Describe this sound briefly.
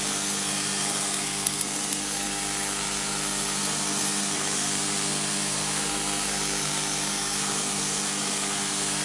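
Steady background noise: a constant hiss with a low electrical hum underneath, unchanging throughout.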